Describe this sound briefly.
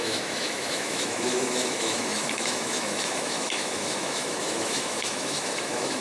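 Onion-tomato masala sizzling quietly in a karahi while chili powder is spooned in, with a few sharp metal clinks of the spoon.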